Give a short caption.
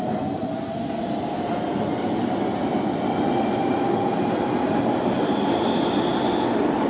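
Keihan electric train accelerating through an underground station.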